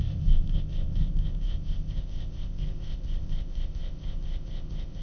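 Large mobile crane's diesel engine running steadily with a deep hum, overlaid by a fast high-pitched ticking of about four or five beats a second.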